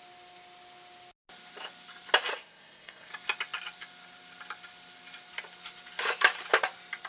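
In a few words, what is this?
metal parts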